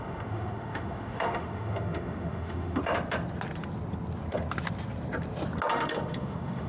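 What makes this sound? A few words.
wrench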